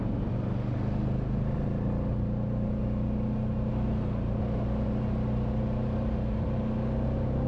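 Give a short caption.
ATV engine running steadily while under way, holding a near-constant speed with only small rises and dips in pitch.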